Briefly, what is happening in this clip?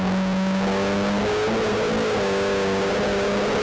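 Folkrace car's engine heard from inside the cabin, running hard at high revs.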